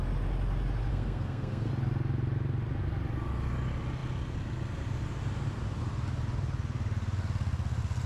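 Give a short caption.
Street traffic: a steady low rumble of engines.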